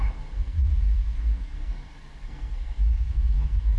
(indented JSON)
{
  "title": "metallic bridge railings, Lithuania",
  "date": "2016-08-19 12:10:00",
  "description": "metallic railings of the bridge recorded with contact microphones",
  "latitude": "55.61",
  "longitude": "25.48",
  "altitude": "87",
  "timezone": "Europe/Vilnius"
}